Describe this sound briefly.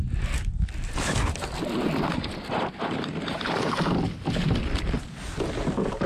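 Handling noise on a fishing kayak.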